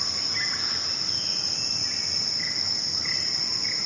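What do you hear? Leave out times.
A steady, high-pitched chorus of forest insects.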